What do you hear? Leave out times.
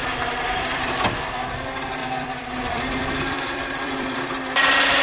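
An engine running steadily at idle.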